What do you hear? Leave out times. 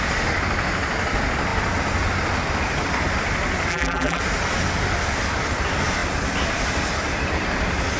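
Steady rushing background noise with a constant deep rumble underneath and no distinct events: the open-air hubbub of a large crowd of pilgrims walking.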